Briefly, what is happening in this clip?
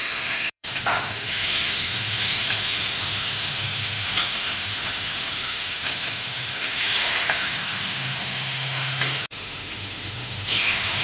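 Masala-coated rohu fish pieces sizzling on a hot iron tawa, a steady hiss that swells each time another piece is laid down. The sound drops out suddenly for a moment a few times.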